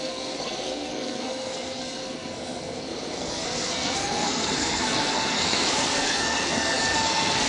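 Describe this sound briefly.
Airbus A321neo's twin jet engines running as it rolls along the runway.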